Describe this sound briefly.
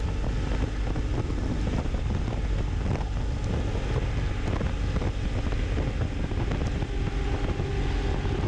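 Vehicle engine running steadily at cruising speed, heavily mixed with wind buffeting on the action camera's microphone.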